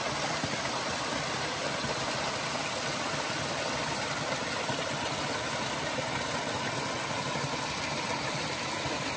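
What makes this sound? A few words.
creek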